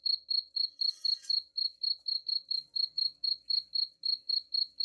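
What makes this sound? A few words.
cricket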